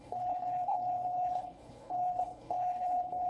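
Morse code from a shortwave amateur radio receiver: a single steady beep keyed on and off in short and long elements over faint band hiss. It is a live contact between two ham operators.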